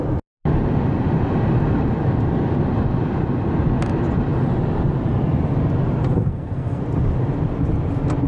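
Steady road noise inside a moving vehicle's cabin at highway speed: tyres, engine and wind rushing together, with a short break about half a second in. It cuts out just before the end, leaving a faint steady hum.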